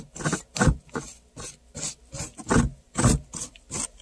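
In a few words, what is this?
foam brush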